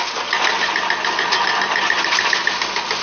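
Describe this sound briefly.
JCB backhoe loader's diesel engine running steadily while its backhoe bucket drags and breaks up demolition rubble, with crashing and scraping of debris and a few sharp knocks.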